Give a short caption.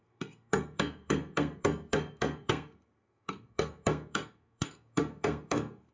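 Hammer striking a steel chisel held against a rusty steel masonry trowel blade, chipping off its hardened white crust.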